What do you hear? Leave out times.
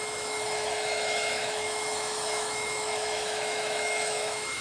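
Handheld heat gun running over wet epoxy resin, a steady blowing hum with a high whine, spreading the white resin into wave lacing.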